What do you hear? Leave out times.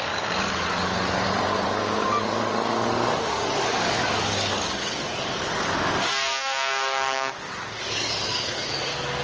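Heavy trucks driving past in a convoy, diesel engines running, with air horn blasts.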